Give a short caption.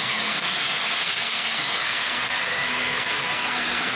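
HO scale model train running fast: the diesel locomotive's small electric motor whines steadily while the wheels rattle and hiss over plastic sectional track, getting louder and softer as the train laps past.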